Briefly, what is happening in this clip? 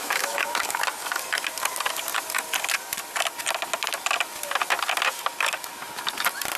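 Rapid, irregular clatter of hammer blows, knocks and clicks from plywood shed flooring being hammered and pried up off its joists, sped up by the time-lapse.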